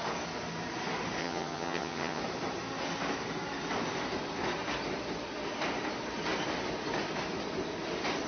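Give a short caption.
Subway train passing through an underground station at speed.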